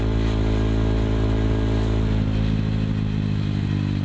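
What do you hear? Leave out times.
Yamaha WR155R's single-cylinder engine through a Norifumi Rocket 4 aftermarket exhaust, riding in traffic. Its note rises and drops again and again as the throttle opens and the gears change.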